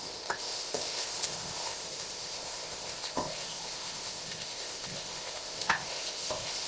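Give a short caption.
Diced potatoes, green peas and spiced chicken mince sizzling in oil in a non-stick kadai as a spatula stirs them.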